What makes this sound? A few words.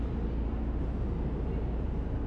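subway train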